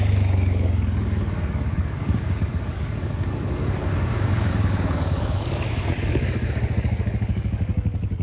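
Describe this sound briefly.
Off-road ATV engines running hard and revving, the pitch rising and falling with the throttle, while the machines plough through a flooded mud trail with water spraying.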